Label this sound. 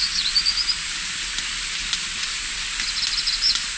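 ambience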